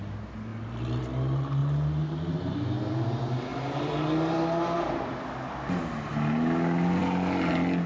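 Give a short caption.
Audi RS3 Sportback 8V's turbocharged 2.5-litre five-cylinder accelerating hard away through the gears, its pitch climbing and dropping at each upshift, over several passes. The exhaust is a loud aftermarket sport system.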